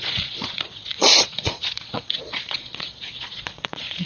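Hands scraping and breaking up dry, cracked clay soil while digging out a hole, a string of small crunches and scrapes. There is one short, louder rasp about a second in and a sharp click near the end.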